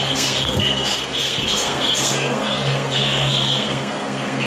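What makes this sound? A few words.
budgerigar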